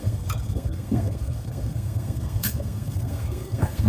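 Three sharp clicks, the loudest in the middle, from a plastic syringe being handled while adrenaline is drawn up, over a steady low room hum.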